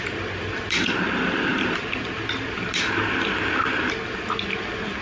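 A lighter clicking to light a candle: two sharp clicks about two seconds apart, with fainter small ticks in between.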